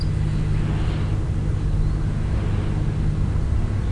heiderscheid, wind power plant
Standing at the pole of the wind energy mill. A motor plane flying across the sky, birds chirping and the movement sound of the mills wings.
Heiderscheid, Windkraftwerk
Am Mast eines Windkraftwerkes. Ein Motorflugzeug fliegt am Himmel, Vögel zwitschern und das Geräusch der sich bewegenden Windrotoren.
Project - Klangraum Our - topographic field recordings, sound objects and social ambiences